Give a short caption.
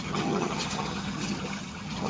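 Water splashing as a Doberman puppy and another dog run through shallow water at the shore, over a steady low hum.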